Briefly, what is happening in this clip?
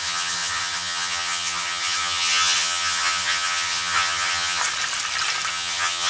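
Masala-coated sardines sizzling in hot oil on an iron dosa griddle.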